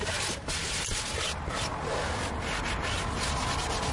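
A wipe being rubbed over a leather car seat in repeated strokes, with one sharp tap about a second in.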